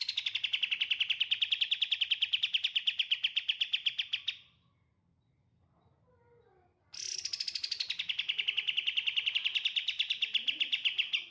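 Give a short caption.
A songbird gives a short sharp chirp.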